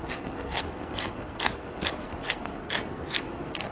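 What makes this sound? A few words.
scissors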